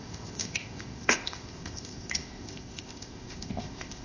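Silicone spatula stirring a runny syrup-and-oil mixture in a glass bowl: faint, irregular wet clicks and ticks, with a louder one a little over a second in.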